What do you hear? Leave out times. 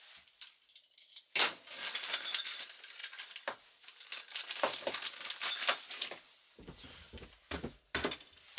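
Irregular metal clinks and rattles as a combination wrench, bar nuts and a guide bar are handled against a chainsaw's body, with plastic wrapping rustling and a few duller knocks on the workbench. It is the sound of the bar being fitted to a new Husqvarna 365.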